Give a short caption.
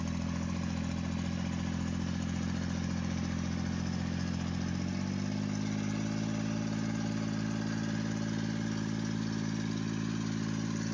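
Engine of a small tracked rice carrier running steadily as it hauls a full load of rice sacks.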